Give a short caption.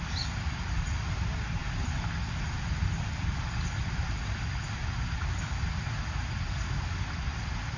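Steady, high-pitched insect chorus ringing evenly, over a low rumble, with a few faint ticks.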